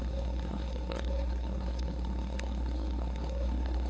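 Steady electrical mains hum on the chamber's sound system: a low, constant hum with higher overtones, and no speech. A few light clicks come through it, one right at the start, one about a second in and one past the middle.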